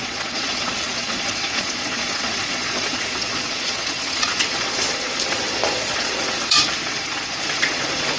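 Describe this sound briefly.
Instant jjamppong noodles boiling in a spicy broth in a frying pan, a steady bubbling hiss, stirred with wooden chopsticks in the first part. A few sharp taps stand out.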